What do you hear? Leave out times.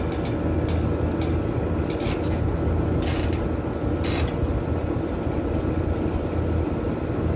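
Outdoor air-conditioner condensing unit humming steadily.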